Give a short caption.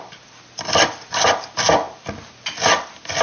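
Chef's knife cutting green chiles on a wooden cutting board.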